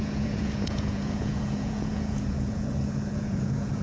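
Steady low machine hum over a faint background rumble, with a single sharp click about a second in.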